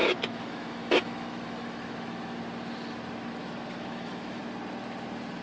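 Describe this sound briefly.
Sailboat's engine running steadily under way, an even hum.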